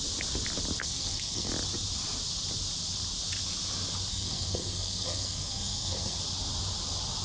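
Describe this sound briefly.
Steady high-pitched insect chorus, with a low steady rumble underneath and a few faint clicks and knocks scattered through.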